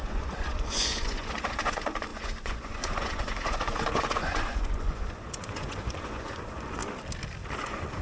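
Mountain bike riding down a dirt trail: wind rumbling steadily on the microphone over tyre noise, with the bike clattering and ticking over bumps. It goes a little quieter for a few seconds past the halfway point.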